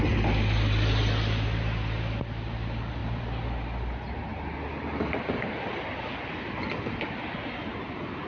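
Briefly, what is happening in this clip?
Street traffic going by, with a steady wash of road noise.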